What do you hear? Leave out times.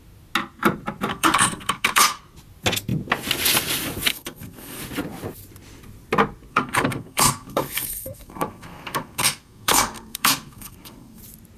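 Plastic and metal parts of a 4moms Mamaroo baby rocker being handled and fitted together: scattered sharp clicks and knocks, with several stretches of rustling and tearing noise.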